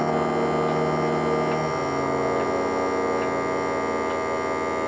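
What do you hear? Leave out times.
Electric stairlift motor humming steadily as the chair carries its rider down the stairs, with faint regular ticks.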